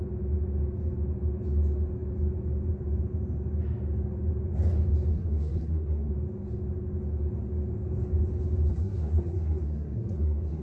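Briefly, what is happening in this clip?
Otis traction elevator.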